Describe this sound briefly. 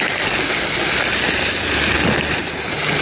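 Wind rushing over the microphone of a camera riding on a moving drift trike, mixed with the rumble of its hard wheels rolling and sliding on asphalt. The noise is steady.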